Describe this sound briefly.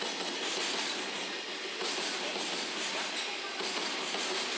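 A JR Freight container train's flat wagons passing steadily, wheels clicking over rail joints in a continuous clatter with a rumble beneath.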